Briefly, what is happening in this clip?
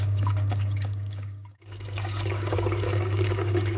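Chicken stock pouring in a stream into an empty metal stockpot, splashing and bubbling as it collects at the bottom.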